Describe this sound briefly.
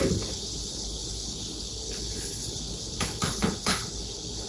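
Kitchen items being handled on a counter over a steady hiss.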